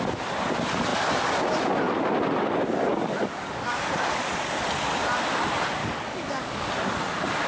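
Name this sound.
ocean waves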